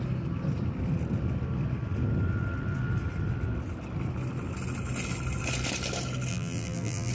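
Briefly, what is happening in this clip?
Steady low motor-vehicle rumble with a constant hum, on a city street, with a few short noisy swells.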